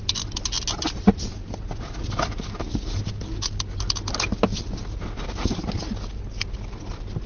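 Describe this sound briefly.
Rustling of a non-woven plastic shopping bag being handled and cut with scissors, with scattered sharp clicks and taps of the tools.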